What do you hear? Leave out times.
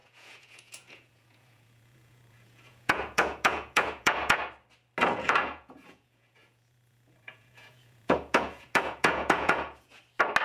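A mallet tapping wooden domino tenons into mortises in the edges of pine boards.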